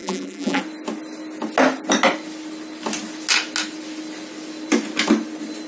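Irregular clicks and knocks of a screwdriver and loosened screws against a water purifier's plastic housing while its casing is being unscrewed, over a faint steady hum.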